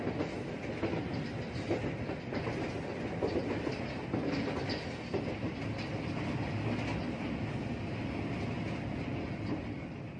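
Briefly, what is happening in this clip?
Express train running at speed, its wheels clattering over rail joints and points in a steady rattle and rumble, heard from the rear of the train.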